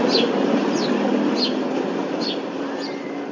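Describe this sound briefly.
Birds chirping.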